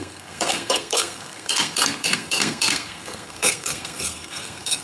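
A cooking utensil scraping and clicking against a nonstick frying pan in quick, irregular strokes, about three a second, as a thin egg omelette fries with a faint sizzle underneath.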